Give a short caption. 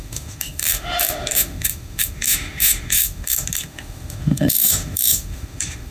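Light, irregular mechanical clicks and ratcheting as fly reel parts and a small metal tool are handled during reassembly.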